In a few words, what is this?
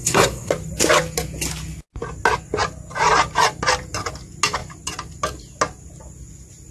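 cooking fire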